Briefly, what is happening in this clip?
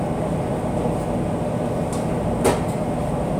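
Steady machinery hum of commercial kitchen equipment.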